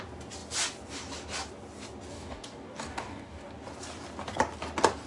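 Brief rubs, scrapes and light knocks of things being handled in a kitchen, the sharpest about a second in and a cluster of sharper ones near the end.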